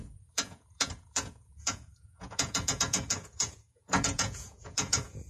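Sharp metallic ratchet-like clicking: a few single clicks about half a second apart, then quick runs of several clicks a second with short pauses between them.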